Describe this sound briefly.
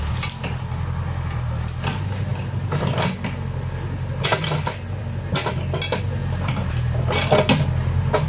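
Backhoe loader's diesel engine running steadily under load while its arm and bucket work through brush, with frequent sharp clanks and cracks scattered throughout.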